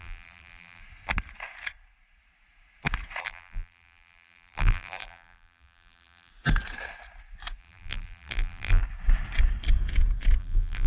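Shotgun firing slugs, four loud shots about a second and three-quarters apart, each followed by a quick clack of the action being cycled. In the last few seconds come rapid clicks and rattles over a low rumble.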